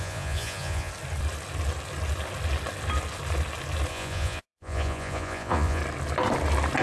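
Squid strips simmering and sizzling in coconut milk in a metal pot, over a low steady hum. The sound drops out briefly about two-thirds of the way in. Near the end come a few knocks and scrapes as the pot is stirred.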